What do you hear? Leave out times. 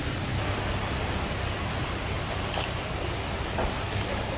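Steady hiss of outdoor ambience.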